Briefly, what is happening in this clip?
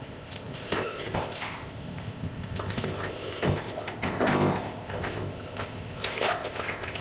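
Boston Dynamics Atlas humanoid robot walking and handling a wooden plank: a series of knocks from its feet and the wood.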